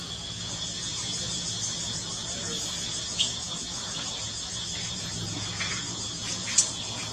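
A steady, high-pitched drone of insects, with two short sharp clicks about three seconds apart, the second one louder.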